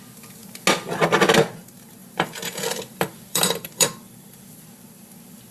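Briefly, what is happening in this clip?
A spatula scraping and knocking against a frying pan as scrambled eggs are tipped out.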